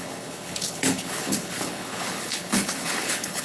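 A few faint clicks and taps of push pins being pressed through a paper template into a foam board sheet, the clearest about a second in and near three seconds in.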